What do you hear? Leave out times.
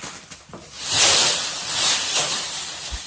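Bags of livestock feed being emptied.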